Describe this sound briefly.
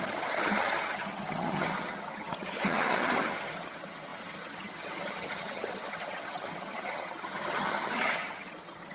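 Small waves lapping at the shoreline.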